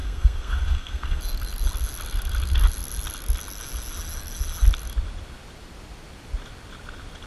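Uneven wind rumble and handling bumps on the camera's microphone, with a few faint clicks and a thin high steady whine from about one and a half seconds in until about five seconds in.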